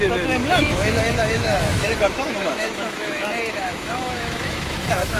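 Unscripted voices of several men talking over one another, with a low rumble underneath that eases off around the middle.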